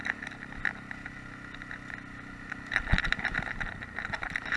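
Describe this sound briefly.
Yamaha XT660X's single-cylinder four-stroke engine running on a gravel road, its revs rising and falling with the throttle.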